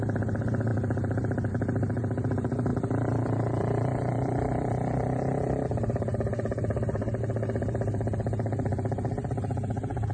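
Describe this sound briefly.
Motorcycle with a loud aftermarket BSS exhaust being ridden.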